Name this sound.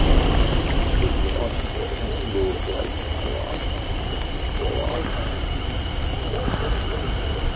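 animal chorus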